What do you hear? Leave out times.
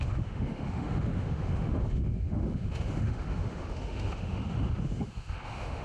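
Wind rushing over the microphone of a mountain bike speeding down a dirt trail, with tyres rolling over dirt and gravel and the bike rattling and knocking over rough ground.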